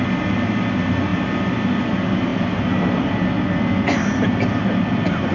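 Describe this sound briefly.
PVC sheet extrusion line running.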